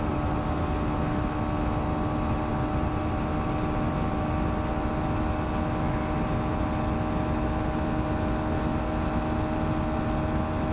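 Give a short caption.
2024 Bajaj Pulsar NS125's single-cylinder engine held flat out near top speed, a steady, unchanging engine note with wind rush.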